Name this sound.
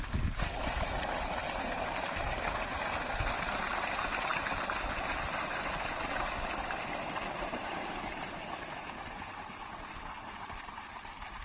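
water gushing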